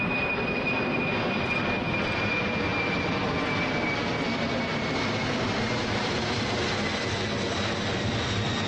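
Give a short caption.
Boeing 747-400ER's four General Electric CF6 turbofans at climb power as the jet passes low overhead: a loud, steady roar with a fan whine that drops in pitch as it goes over and away.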